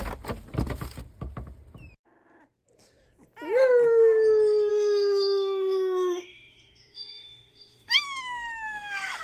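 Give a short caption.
A puppy howling: two long howls that sink slowly in pitch, with shorter calls between them that slide steeply downward.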